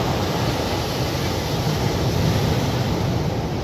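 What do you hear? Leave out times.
Sea surf breaking and foaming up against shoreline boulders, a steady rush of waves.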